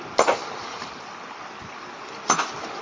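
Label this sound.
hammer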